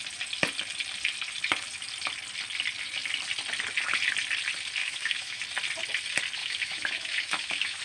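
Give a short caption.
Milkfish frying in hot oil in a steel wok: a steady sizzle with frequent sharp crackles and pops, the popping of moisture still cooking out of the fish before it dries and crisps.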